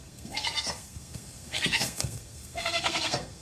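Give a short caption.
Newborn Nigerian Dwarf goat kid bleating over and over.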